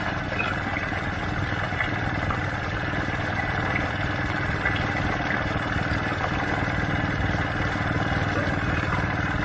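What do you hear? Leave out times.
A small vehicle's motor running steadily at an even speed as it rolls along a road and dirt track, with tyre and road noise.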